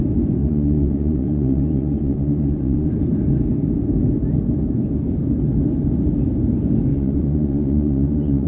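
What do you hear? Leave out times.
Boeing 737-900ER cabin at takeoff thrust, heard from a window seat by the wing.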